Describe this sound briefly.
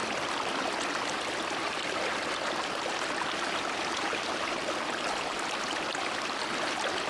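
Small, fast-flowing mountain stream running steadily over rocks: an even, unbroken rush of water.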